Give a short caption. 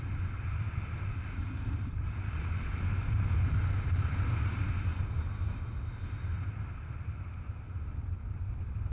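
Airflow of a paraglider in flight rushing and buffeting over the camera microphone.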